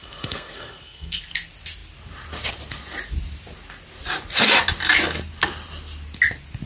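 Scattered faint scuffs, clicks and rubbing, with one louder scrape about halfway through, in a small stone vault.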